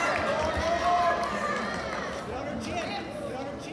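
Spectators cheering and calling out after a wrestling takedown, several voices overlapping, the noise dying down into crowd chatter.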